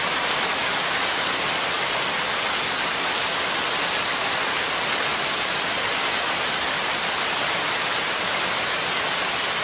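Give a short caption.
Steady rain falling, an even dense patter.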